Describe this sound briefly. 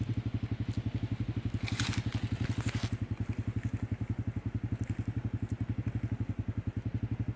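A small engine idling steadily with a fast, even pulse, with occasional crackles of dry leaves being handled.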